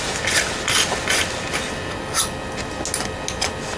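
Small irregular metal clicks and taps as a tool works the big threaded ring at the bottom of a Kollsman periscopic sextant, trying to unscrew it; about eight clicks, the loudest about two and a half seconds in.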